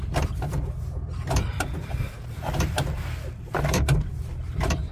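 Kia Towner mini truck's brake pedal being pumped by hand, giving a series of irregular mechanical clunks and knocks as it pushes the old brake fluid out of the master cylinder.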